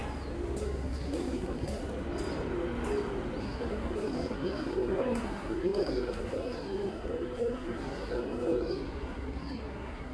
The Constitution, St Pancras Way, London, UK - Regent's Canal towpath near Camden
Regent's Canal towpath, underneath the bridge on Royal College Street near Camden, London. The sound of a boat passing, runners, birds, baby pigeons and distant chatting.